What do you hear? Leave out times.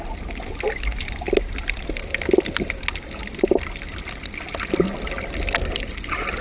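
Muffled underwater sound heard through a submerged camera: a low, steady water rumble with irregular soft clicks and knocks scattered throughout.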